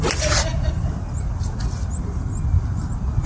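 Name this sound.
golf club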